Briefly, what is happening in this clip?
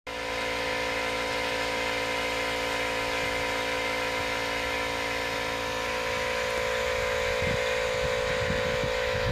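A motor or engine running steadily, a constant drone with several fixed tones.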